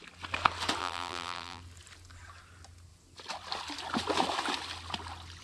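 Hooked redfish thrashing at the surface of shallow water, splashing in two spells with a short lull between.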